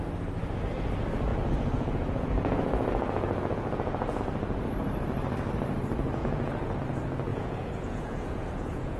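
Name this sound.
crosswalk signal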